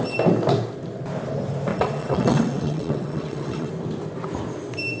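Zendure Superbase V power station driving itself on its motorised wheels across a tile floor: wheels rolling, with irregular clicks and knocks.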